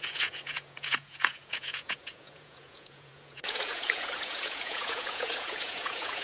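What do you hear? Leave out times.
A beaver chewing leaves, a dense run of crisp crunching clicks.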